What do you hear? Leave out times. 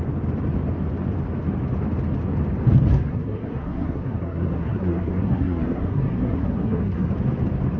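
Steady road and engine noise inside a moving car.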